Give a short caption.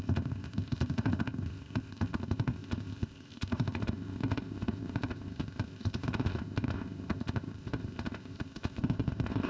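Freshly built drag-race motorcycle engine running loud and steady, held at idle with small changes in pitch while it is being set up.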